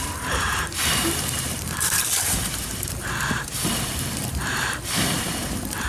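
Someone blowing into a smoky wood fire under a cooking pot to get it to catch: a series of breathy puffs about a second apart, with faint crackling from the sticks.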